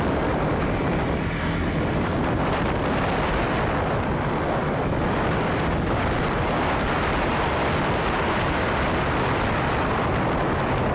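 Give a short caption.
Quad bike engine running while riding, with wind rushing over the microphone.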